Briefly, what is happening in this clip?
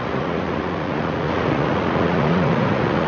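Steady rush of ocean surf with wind on the microphone.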